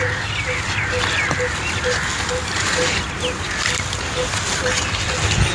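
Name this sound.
birds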